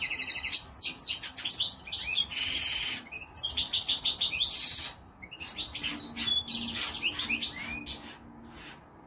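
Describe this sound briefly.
Caged European goldfinch singing: long bouts of rapid, high, tinkling twitters and trills, broken by a few short pauses.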